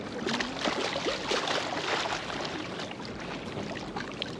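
Small lake waves lapping and sloshing against shoreline rocks: a steady watery hiss with many small splashes and clicks, a little stronger during the first couple of seconds.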